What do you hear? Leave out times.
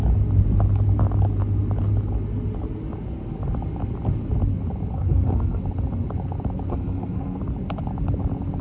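Road noise heard from inside a moving car: a steady low rumble of engine and tyres, with a few short knocks and bumps in the later part.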